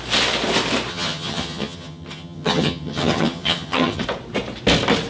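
Cardboard box and paper packing rustling as a pistol case is pulled out, then a string of sharp clicks and knocks as the hard plastic case is set down on a glass counter and its latches are worked open.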